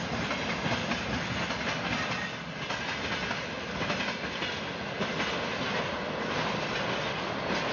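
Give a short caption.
Tank wagons of a freight train rolling past, their wheels clattering over the rail joints.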